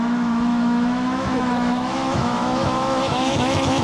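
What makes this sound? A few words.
boat engine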